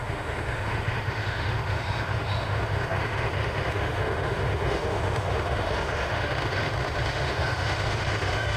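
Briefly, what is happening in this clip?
MLW DL535A meter-gauge diesel locomotive, an ALCO design, running under power as it approaches, its engine growing steadily louder.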